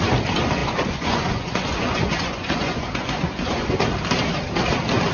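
Hail falling on pavement and parked cars: a dense, irregular patter of many small hits over a steady rushing noise.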